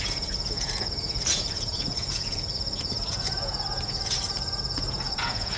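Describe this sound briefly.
Crickets trilling steadily in one continuous high chirr, with a few soft clicks and knocks scattered through.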